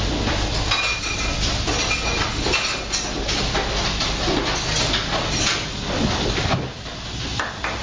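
Clinking and clattering of metal in a goat milking parlour, with scattered knocks as goats move along the raised platform against its metal headlock rails and hanging milking units, over a low hum that drops away near the end.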